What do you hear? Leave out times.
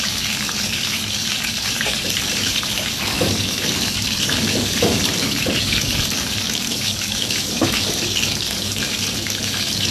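A steady hiss with a low hum under it, and a few light clinks of chopsticks and bowls during a meal.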